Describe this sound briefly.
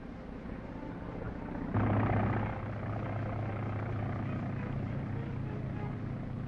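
Propeller biplane's piston engine droning steadily in flight.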